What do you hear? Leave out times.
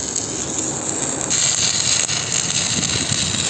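Stick (shielded metal arc) welding along the seam of steel tank plates.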